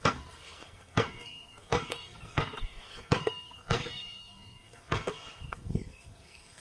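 A basketball bounced on pavement: about seven sharp bounces, roughly one every two-thirds of a second, some with a brief ringing ping, stopping a little after four and a half seconds in.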